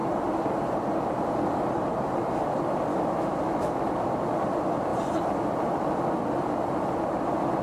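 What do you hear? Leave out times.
Steady cabin noise inside a Boeing 767-300ER in flight: the rush of air along the fuselage and the drone of the jet engines, with a steady low hum under it.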